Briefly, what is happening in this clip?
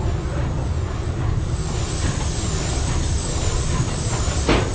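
Steam engine of the 1912 paddle steamer Schönbrunn running at half speed: a steady low rumble of the turning crank and rods.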